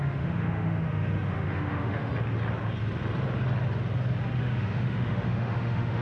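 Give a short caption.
A pair of Spitfires' V12 piston engines droning as the fighters fly by in formation, the engine note sinking slowly in pitch, over a background of wind and crowd noise.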